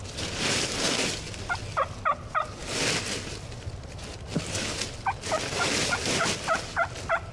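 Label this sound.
turkey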